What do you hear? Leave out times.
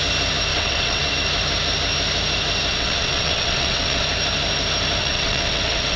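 Union Pacific EMD SD70ACe locomotive's 16-cylinder two-stroke diesel running steadily at close range: a low engine rumble with a steady high-pitched whine over it, holding at one level throughout.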